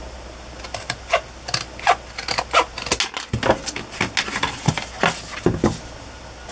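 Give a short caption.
Paper and card being handled on a cutting mat: irregular rustling, sliding and light taps as a brown paper spine strip and old book cover boards are picked up, laid down and smoothed flat by hand.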